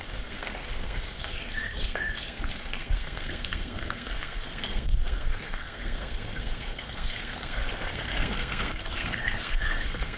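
Strips of boiled cassava (mogo) deep-frying in hot sunflower oil in a cast-iron pot: a steady sizzle with dense fine crackling as the oil bubbles around the pieces.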